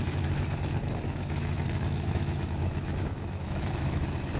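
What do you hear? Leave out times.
Supercharged Pro Modified drag-racing engines idling steadily at low rpm with a loud, low rumble.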